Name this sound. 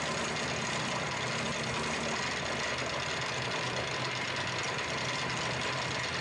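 milling machine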